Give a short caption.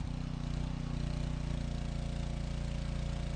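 Koshin SE-80EX engine-driven water pump running. Its small petrol engine pulses at a low speed.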